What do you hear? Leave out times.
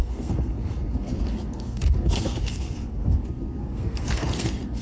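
US dollar bills being handled and counted by hand: paper rustling and flicking, with a few dull thumps.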